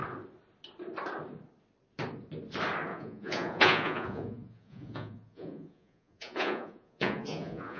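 Table football (foosball) game in play: a run of sharp, irregular knocks and thuds as the rod-mounted players strike the ball and the ball bangs around the table, loudest about three and a half seconds in.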